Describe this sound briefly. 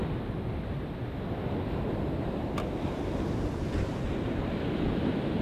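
Ocean surf breaking and washing up a sandy beach, with wind buffeting the microphone.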